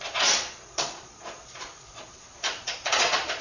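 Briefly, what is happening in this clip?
Parts being handled and refitted on a Kawasaki Prairie 400 ATV.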